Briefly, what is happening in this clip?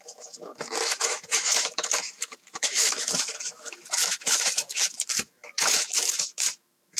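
A cardboard box of trading cards being torn open and handled: irregular tearing, snapping and crinkling of the cardboard and wrapper.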